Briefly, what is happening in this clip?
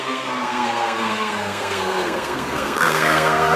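Loud motorbike engine revving through the gears.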